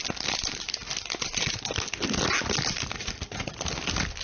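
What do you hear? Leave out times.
The foil wrapper of a Magic.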